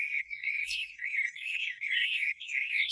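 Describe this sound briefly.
Songbirds singing: long runs of quick, warbling chirps.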